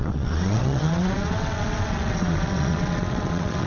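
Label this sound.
drone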